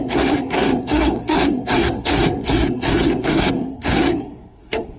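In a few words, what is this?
cordless driver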